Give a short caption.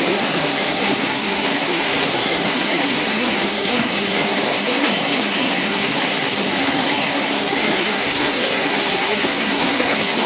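Industrial tilting fryer for shallots and garlic running: a steady mechanical noise from its motor-driven stirrer and tilting pan.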